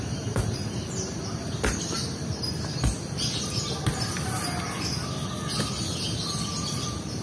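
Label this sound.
rooster, stone knocks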